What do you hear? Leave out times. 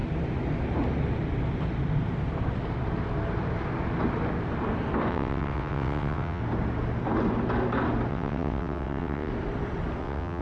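Railway train running past.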